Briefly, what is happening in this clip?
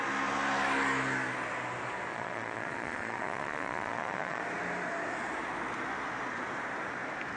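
Steady city street traffic noise.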